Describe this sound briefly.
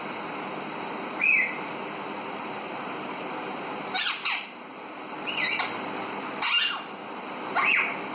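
Young Alexandrine parakeet whistling.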